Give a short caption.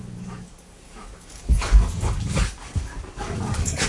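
A German Shepherd dog right at the microphone, panting and giving low whines, with irregular knocks and rubbing as the dog bumps and noses against the phone.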